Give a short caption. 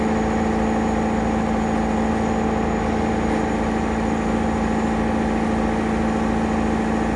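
Powder-coating setup running while an electrostatic powder gun sprays.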